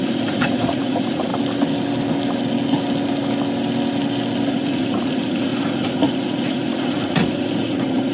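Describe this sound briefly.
Scattered clicks and a sharp knock of cookware being handled.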